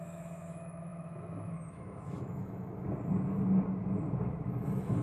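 Distant Volvo refuse collection lorry with its diesel engine running, a steady low hum that gets louder and rougher about three seconds in.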